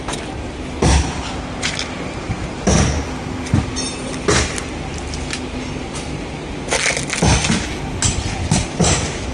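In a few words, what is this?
footsteps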